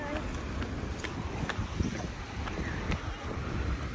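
Outdoor street ambience at a road crossing: a steady low rumble of wind on the microphone and traffic, with faint voices of passers-by and a few light clicks.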